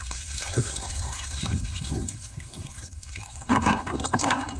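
Water trickling and dribbling off a woven bamboo fish trap as it is lifted out of shallow paddy water, with louder splashing near the end.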